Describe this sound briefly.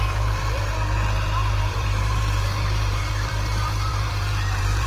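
Farm tractor's diesel engine running at a steady pitch under load as it pulls a rotavator across a field.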